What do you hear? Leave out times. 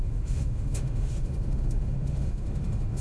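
Steady low rumble of a car driving on an asphalt road, heard from inside the cabin: engine and tyre noise.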